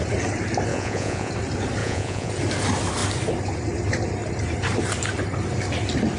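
A boat engine runs steadily at low speed, with water trickling and lapping against the hull and a few light clicks and knocks.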